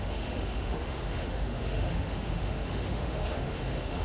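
Indistinct background voices over a steady low rumble of ambient noise.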